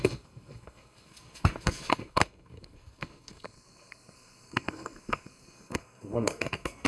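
A shotgun being handled, a Chinese-made gun: several quick clusters of sharp clicks and knocks.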